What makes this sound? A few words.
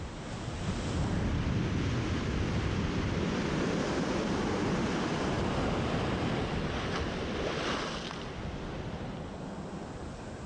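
wind and waves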